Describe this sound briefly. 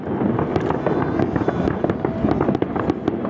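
Fireworks display.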